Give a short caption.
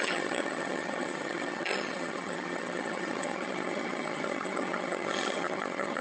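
A wrench working a nut on a rusty bolt clamped in a bench vise.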